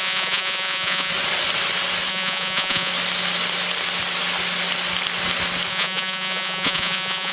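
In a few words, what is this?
angle grinder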